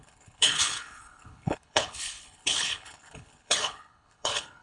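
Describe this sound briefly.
Metal spatula scraping and knocking against a metal wok as eggplant pieces are stirred into curry paste.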